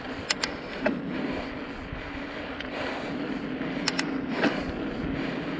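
Steady road and wind noise of a ride along a paved road, with a constant low hum. Several sharp clicks or rattles come through, about half a second in, at one second, and twice around four seconds in.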